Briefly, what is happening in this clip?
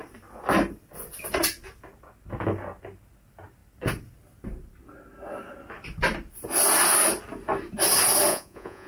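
Breaths blown by mouth into a 14-inch Tuftex latex balloon, with the gasps of breath taken between them.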